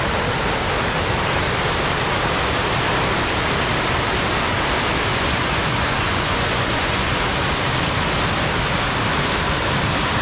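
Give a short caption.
Steady rushing of a wide river waterfall, white water pouring over rocky cascades and ledges.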